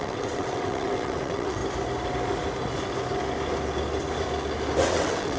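Newlong paper-sack bottoming machine running, with a steady mechanical clatter and hum from its rollers and belts. A low hum drops out with a sharp clack near the end.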